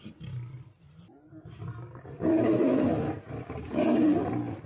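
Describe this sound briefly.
Big cats, lions and a tiger, roaring and snarling as they fight.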